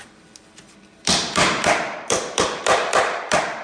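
Hammer driving T-nuts into pre-drilled holes in a Western Red Cedar chair seat frame: eight sharp strikes in a little over two seconds, starting about a second in.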